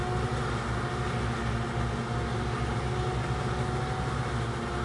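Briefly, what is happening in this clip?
JF forage harvester running steadily: a continuous machine hum with several steady tones that stays unchanged throughout.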